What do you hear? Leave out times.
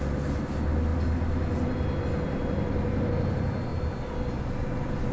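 Scania truck driving on the road, heard from inside the cab: a steady low engine rumble with road noise and a steady hum.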